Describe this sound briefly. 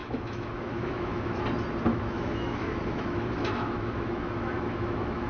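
Interior sound of a JR West 117 series electric train in its motor car: a steady mechanical hum with a few knocks and clatters.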